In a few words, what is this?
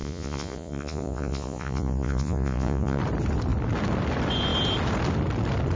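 horse hooves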